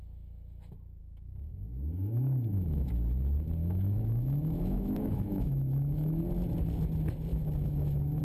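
2014 Mitsubishi Lancer Evolution's turbocharged four-cylinder engine, heard from inside the cabin: it idles, revs up and down once about one and a half seconds in, then climbs in pitch as the car pulls away. After a gear change about five seconds in it holds a steady note under power.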